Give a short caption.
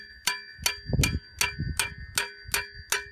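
Metal struck over and over in an even rapid series.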